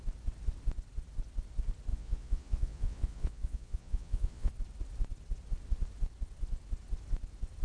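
A low rumble that throbs irregularly several times a second, with a few faint taps and scrapes of a palette knife laying white oil paint onto canvas.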